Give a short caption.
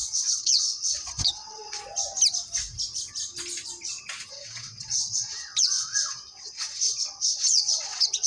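A white-eye (pleci) singing 'ngekek'.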